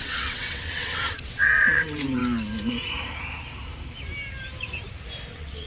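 A crow caws once about two seconds in. A short low call falling in pitch follows it, and faint bird chirps sound in the background.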